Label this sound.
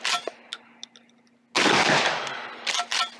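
shotgun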